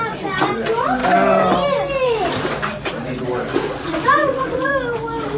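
A young girl's high voice making drawn-out, wordless sounds that rise and fall in pitch: one long arching sound about a second in, and a run of wavering ones near the end.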